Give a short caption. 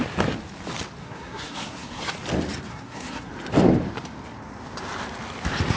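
Tent door zip being pulled and the thin Dyneema tent fabric rustling, in several short swishes.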